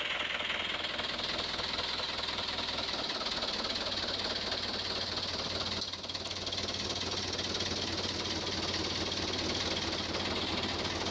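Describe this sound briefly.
Fordson Power Major tractor's four-cylinder diesel engine running steadily.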